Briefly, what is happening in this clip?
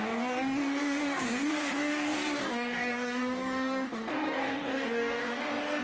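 Competition cars' engines revving hard through a slalom of cones, one car after another. The engine note climbs and falls over and over with throttle lifts and gear changes.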